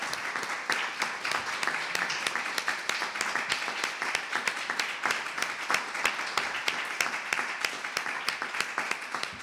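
Audience applause: many people clapping steadily, fading out at the end.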